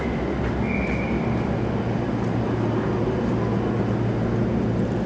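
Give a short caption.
A train standing at a station platform giving a steady low hum.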